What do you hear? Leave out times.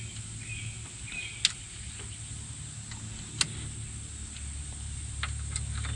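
A few sharp clicks and snaps as high-tension ignition leads are pulled from and pushed back onto the distributor cap and coil towers of a Rolls-Royce 20/25 with its engine stopped.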